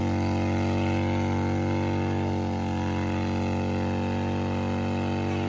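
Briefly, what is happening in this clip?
V-twin engine of a touring bagger motorcycle revved hard in a burnout, spinning the rear tyre.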